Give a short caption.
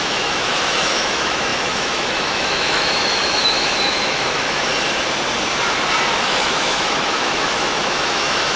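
Steady rush of jet engine noise across the airport.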